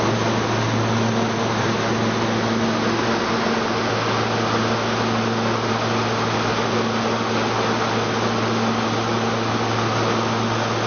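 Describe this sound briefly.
R160 subway train standing in the station with its doors open, its ventilation and on-board equipment giving a steady rushing noise over a low hum.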